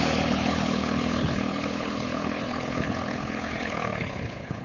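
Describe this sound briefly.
Small motorcycle engine passing close by.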